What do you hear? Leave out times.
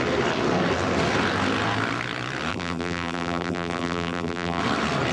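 Motocross bikes racing on a dirt track, engines revving up and down repeatedly as they take jumps and corners.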